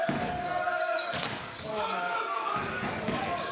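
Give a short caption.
Volleyball rally in a reverberant sports hall.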